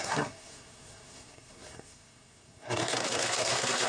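Electric sewing machine stitching a binding strip onto a quilt edge. It stops about half a second in, and after a quiet pause with one faint click it starts up again about three seconds in and runs steadily.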